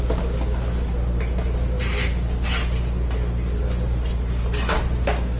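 Plastic shrink-wrap being pulled off a cardboard trading-card hobby box and the box handled. A few short crinkles and scrapes, the sharpest near the end, over a steady low hum.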